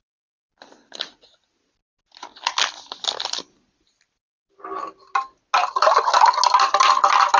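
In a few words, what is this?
spoon stirring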